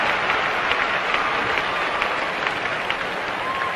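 Audience applauding, an even clatter of many hands.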